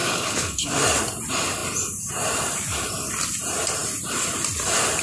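Heavy breathing close to the microphone: a noisy hiss that swells and breaks off in quick, regular breaths, about one every 0.7 s, as of someone out of breath.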